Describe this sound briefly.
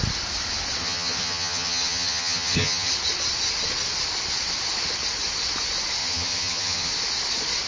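Steady high-pitched chorus of insects, such as cicadas or crickets, in summer woodland.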